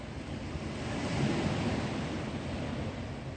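Gentle sea surf washing, with wind rumbling on the microphone; the wash swells a little louder about halfway through.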